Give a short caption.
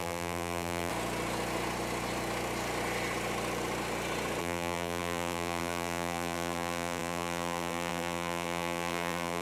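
Gasoline engine of a Lucas swing-blade sawmill running steadily, driving the circular blade as it cuts along a Douglas fir log.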